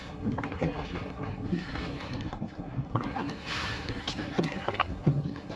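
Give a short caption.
Water sloshing against the hull of a small fishing boat, with scattered light knocks and clicks coming at irregular moments.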